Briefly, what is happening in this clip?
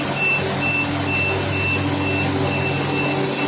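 Cosmec Conquest 715 CNC nesting router running through its unloading cycle.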